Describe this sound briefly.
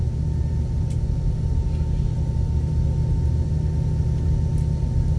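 Steady low rumble inside the cabin of an Airbus A320 on the ground, with a thin steady whine over it.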